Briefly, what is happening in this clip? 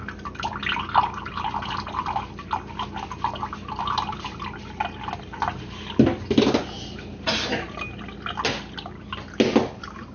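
Distilled water poured from a plastic gallon jug into a glass measuring cup, trickling in a thin stream.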